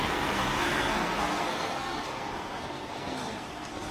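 Street traffic: a motor vehicle passing close by, its noise easing off after the first couple of seconds.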